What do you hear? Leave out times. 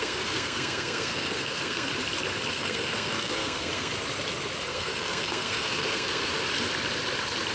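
A river's current flowing steadily, the water swirling past a snag of branches at the bank.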